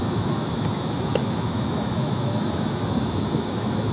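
A steady high-pitched whine runs without a break over a low background murmur of outdoor ambience, with one short sharp click about one and a half seconds in.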